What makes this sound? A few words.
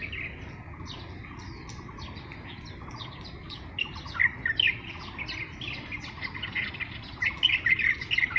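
bird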